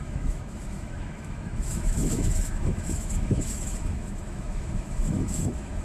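Steady low road and engine rumble inside a car cruising at highway speed. From about two seconds in, irregular gusts of hiss come and go over it.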